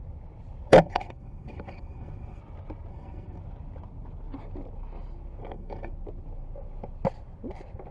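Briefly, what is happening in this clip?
Handling noise from a handheld camera being moved around: a few sharp knocks.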